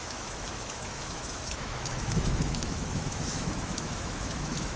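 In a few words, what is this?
rain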